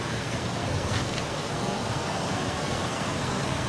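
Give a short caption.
Steady motor-vehicle noise.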